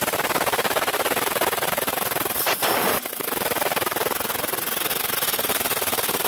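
Fiber laser cutting machine cutting sheet metal: a steady, dense hiss of the assist-gas jet with fast crackling from the molten metal blown out as sparks under the sheet, briefly louder about two and a half seconds in.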